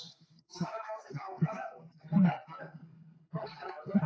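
Only speech: a man talking into a handheld microphone over a sound system, with a low steady hum beneath.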